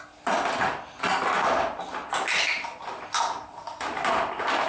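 Baby bottle being washed in a basin of water with a long-handled bottle brush: a series of irregular splashing and scrubbing swishes as the brush is worked inside the bottle.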